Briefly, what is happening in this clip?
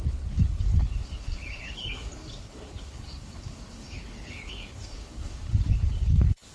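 Wind gusting on the phone microphone, in low uneven rumbles, with birds chirping now and then above it.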